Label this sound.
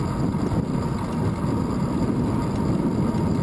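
wind noise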